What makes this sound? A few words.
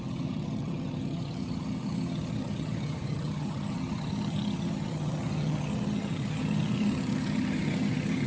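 engine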